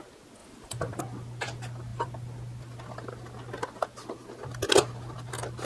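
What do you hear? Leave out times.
Hands working small parts on a foam RC biplane's wing struts: scattered light clicks, taps and rustles as wires and little screws are fitted, over a steady low hum.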